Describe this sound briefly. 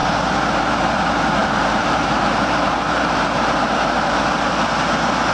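John Deere tractor running steadily with its front brush sweeper and towed nut harvester working through a windrow of nuts and debris, an even mechanical rattling din.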